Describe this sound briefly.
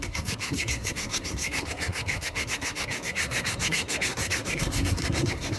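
Brake pads being worked out of a 2013 Ford Escape's front brake caliper.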